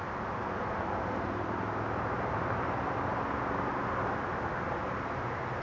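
Steady distant engine noise: a low, even rumble that swells slightly through the middle.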